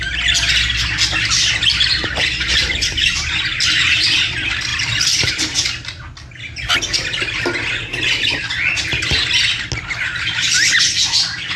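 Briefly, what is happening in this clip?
A group of cockatiels chattering and squawking without a break.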